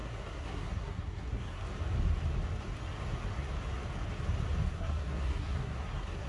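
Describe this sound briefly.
Heavy storm rain and wind beating on a car, heard from inside the cabin as a steady rushing noise with a low rumble.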